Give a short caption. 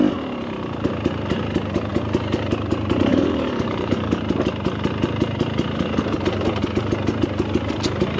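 2024 Husqvarna TE300 Pro's two-stroke TBI engine being ridden, its note rising and falling with repeated short bursts of throttle.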